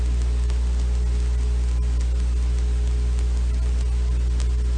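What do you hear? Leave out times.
Steady electrical hum with a ladder of overtones, under an even hiss and scattered light crackle.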